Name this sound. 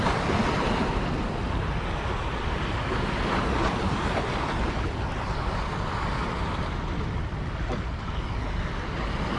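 water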